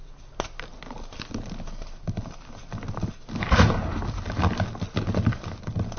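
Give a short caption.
Reformed gym chalk being crumbled and crushed between the fingers: crisp crunching and crackling as the chunks break, with pieces and powder pattering back onto the pile. The crunching swells into louder, denser stretches several times.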